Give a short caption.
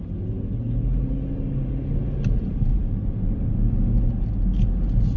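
Car on the move: a steady low rumble of engine and road.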